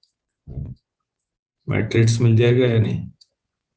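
A man's voice speaks briefly in the middle, about a second and a half long, after a short low sound and a few faint clicks near the start.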